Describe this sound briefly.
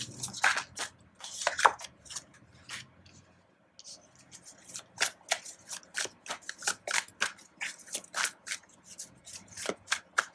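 A deck of tarot cards being shuffled by hand: quick, irregular runs of crisp clicks and snaps as the cards slide against each other, broken by a few short pauses.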